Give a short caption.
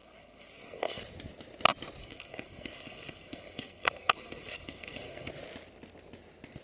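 Brush and clothing rustling as a paintball player moves low through undergrowth.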